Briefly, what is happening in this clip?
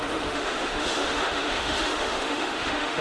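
Bicycle tyres rolling over a loose gravel track, a steady rumble with wind on the microphone.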